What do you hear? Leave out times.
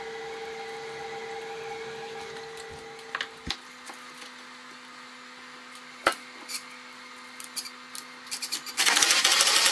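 Wood and hand tools being handled on a workbench: scattered clicks and knocks from the glued veneer strips and clamps, over a steady low drone that changes pitch a few times.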